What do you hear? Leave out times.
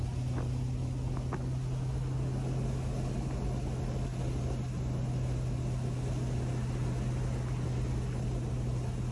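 1965 Pontiac GTO engine running at a steady low cruising speed while the car is driven, a constant low hum that holds one pitch, with road and wind noise over it.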